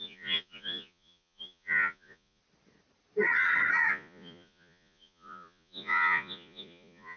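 Crows cawing: a string of short separate calls, with a longer, louder caw about three seconds in and another about five and a half seconds in.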